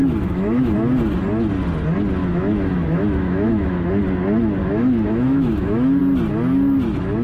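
Snowmobile engine running hard, its pitch swinging up and down about twice a second.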